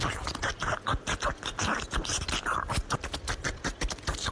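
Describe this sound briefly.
Metal spoons clinking and scraping against ceramic dinner plates while eating rice: a fast, irregular run of sharp clicks and taps.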